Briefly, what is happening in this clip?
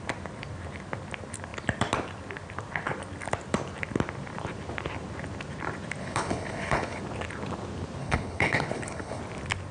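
A cat crunching dry kibble from a bowl.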